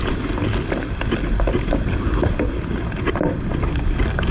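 Crumbed calamari rings deep-frying in a saucepan of hot oil: a steady sizzle with a scatter of small crackling pops. Two louder clicks of metal tongs against the pan come about halfway through.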